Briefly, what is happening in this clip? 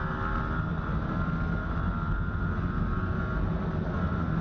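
Sport motorcycle cruising at about 100 km/h in fourth gear: a steady engine hum under heavy wind rush on the microphone.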